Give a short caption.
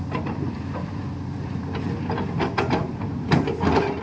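Kobelco SK380XD LC excavator running steadily while its swing, boom and arm are worked in a function check after solenoid valve refitting, the engine and hydraulics humming evenly.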